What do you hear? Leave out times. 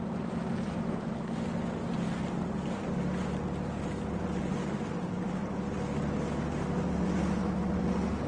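Motorboat engine running steadily under way, with wind and water noise.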